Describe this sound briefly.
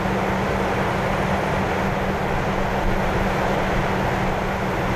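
Claas Lexion 600 combine harvester working through a barley crop: a steady engine and threshing noise with a constant low hum, unchanging throughout.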